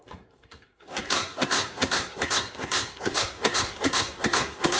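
Manual pump food processor being pumped by hand, its plunger and spinning blades clattering as they chop vegetables. It runs in quick, even strokes, about four a second, starting about a second in.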